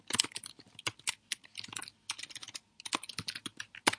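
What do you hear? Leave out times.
Typing on a computer keyboard: quick, irregular key clicks in short runs, broken by a couple of brief pauses.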